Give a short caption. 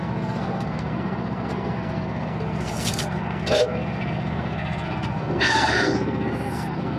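Small gasoline engine of a Frontier OS27 portable bandsaw mill idling steadily, with a few short knocks from the cant and a removable bunk being moved on the steel track.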